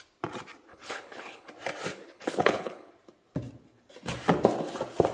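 Cardboard box and moulded paper-pulp tray being handled: a few irregular bursts of scraping and rustling as the tray with the extender is slid out of the box and set down on a table.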